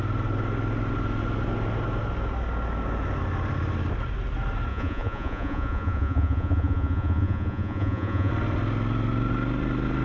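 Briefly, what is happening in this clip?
Triumph Scrambler 1200 XE's parallel-twin engine running under way as the bike is ridden. Its pitch climbs steadily as it accelerates.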